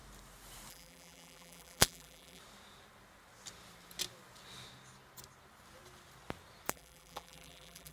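Sharp plastic clicks and light knocks from a laptop cooling fan being lifted out of its bay and handled with gloved hands. One loud, sharp click comes about two seconds in, a few smaller ones follow, and a quick cluster comes near the end.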